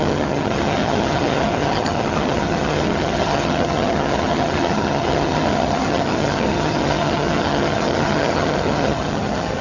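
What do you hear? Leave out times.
Loud, steady rumbling noise without a clear pitch.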